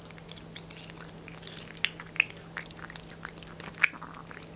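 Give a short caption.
Devon Rex cat licking and chewing a last mouthful of food from fingers.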